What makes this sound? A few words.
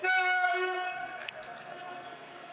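train horn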